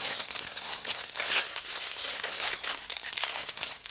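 A small plastic parts bag crinkling on and off as hands open it and rummage through it for fittings.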